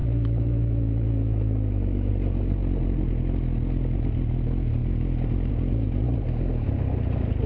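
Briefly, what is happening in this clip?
Suzuki GSX-R1000 inline-four engine heard from a helmet camera as the bike rides a rough gravel track. Its note rises and falls gently with the throttle.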